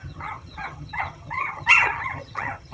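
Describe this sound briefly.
Newborn puppies crying for their mother.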